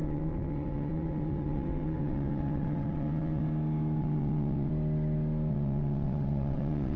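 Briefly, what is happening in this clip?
Speed boat's engine running steadily at speed.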